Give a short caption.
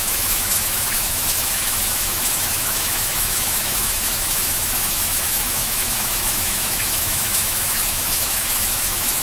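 Heavy rain pouring steadily onto a flat rooftop and the trees around it: a dense, even hiss with no letup.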